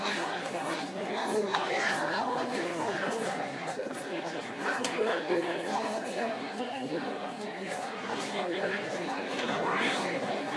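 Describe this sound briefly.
Chatter of many people talking at once, a steady babble of overlapping conversations with no single voice standing out.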